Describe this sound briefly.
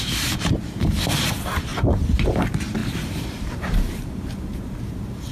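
Glossy gatefold record sleeve and paper booklet being handled: faint rustling, sliding and light taps of paper and card.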